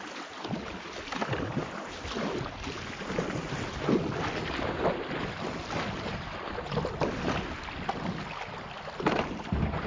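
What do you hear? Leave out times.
Kayak paddle strokes splashing and dipping, one after another, over the rush of a shallow rocky river riffle, with wind buffeting the microphone.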